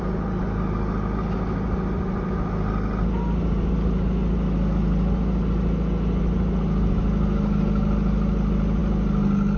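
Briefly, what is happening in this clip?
Diesel engine of farm or earth-moving machinery running steadily.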